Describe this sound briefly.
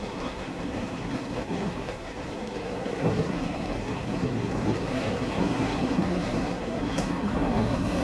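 Diesel railcar running along the line, heard from inside the front of the car.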